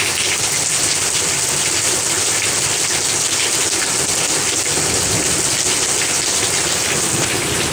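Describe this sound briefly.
Heavy rain falling steadily, with scattered individual drop hits on nearby surfaces.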